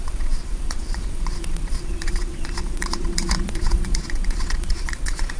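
Small, irregular clicks and scratches of a screwdriver bit turning the pocket clip screw of a Twosun TS341 folding knife, with metal ticking against metal. The screw is spinning in place rather than backing out.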